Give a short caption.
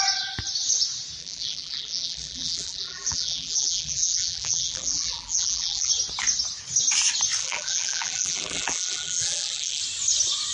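Many small birds chirping continuously in a dense high chatter.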